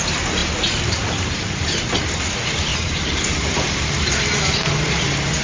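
Many short, high chirps and ticks from caged small birds, over a steady low hum.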